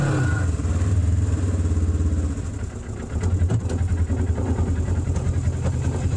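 Polaris RZR side-by-side's engine idling, with a short rev right at the start and a brief drop in loudness about two and a half seconds in.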